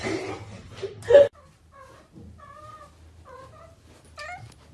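A rustle as a large shaggy dog pounces onto a blanket on the floor, ending in a loud thump about one and a half seconds in. Then a cat meows about four times in short calls.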